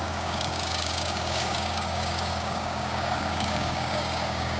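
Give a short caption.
Old Case tractor's engine running steadily while mowing brush.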